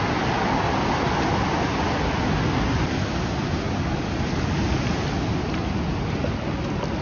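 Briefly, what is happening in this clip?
Sea surf breaking and washing onto a pebble beach: a steady, loud rush of water.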